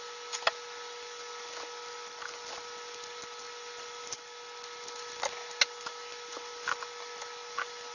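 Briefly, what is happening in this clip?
Hands rummaging through a box of lithium battery packs and foam packing peanuts: irregular light clicks and clatters as the packs knock together, with rustling of the peanuts.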